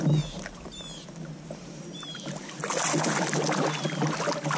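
Water sloshing and splashing around a kayak, louder in a brief burst at the start and again over the last two seconds. Several short bird chirps come in between.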